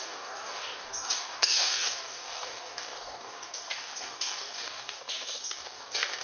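Irregular crunching and scuffing of footsteps on a gritty, debris-strewn concrete floor, with a louder scrape about two seconds in.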